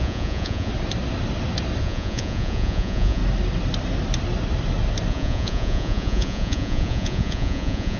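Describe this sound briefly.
A Mini Cooper driving slowly on snow, heard from inside the cabin as a steady low rumble of engine and road noise.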